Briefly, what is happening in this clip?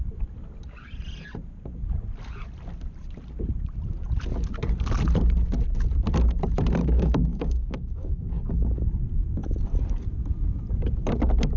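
Wind buffeting the microphone over water lapping at a kayak while a hooked redfish is brought alongside.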